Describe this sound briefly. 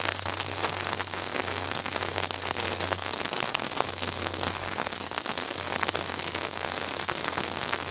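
Heavy rain falling on open water, a steady dense hiss of drops striking the reservoir's surface.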